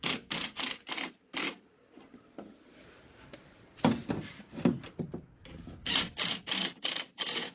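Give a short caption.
Cordless impact wrench hammering on anti-roll bar bracket bolts in short repeated bursts.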